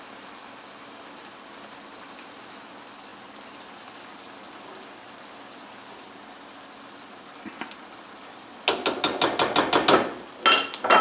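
A faint steady sizzle from the frying pan. About eight and a half seconds in comes a rapid run of sharp clicking taps, then a few louder knocks near the end, from a silicone spatula knocking against cookware.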